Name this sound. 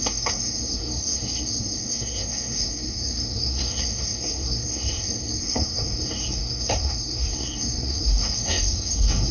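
frying food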